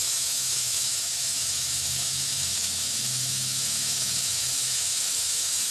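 Chopped onion, bell pepper and tomato sizzling in hot oil in a pan as they sauté, a steady hiss.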